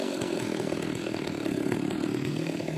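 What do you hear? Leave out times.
Stihl two-stroke chainsaw cutting through a felled log.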